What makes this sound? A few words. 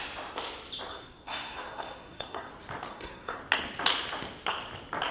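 table tennis ball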